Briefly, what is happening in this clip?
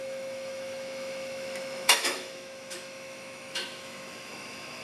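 Four-post car lift rising under its 220-volt hydraulic power unit: a steady motor-and-pump hum.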